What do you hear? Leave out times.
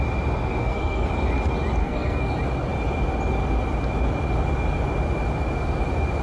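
After a moment of dead silence, a steady low rumble of a vehicle in motion begins, with a thin constant high whine over it.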